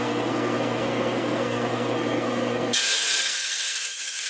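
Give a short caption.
Vertical band saw running and cutting aluminum diamond plate: a steady motor hum under a rasping blade noise.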